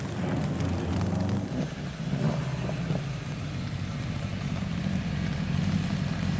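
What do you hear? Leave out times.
Subaru rally car's flat-four engine revving hard, its pitch climbing and dropping through gear changes as the car slides on wet tarmac.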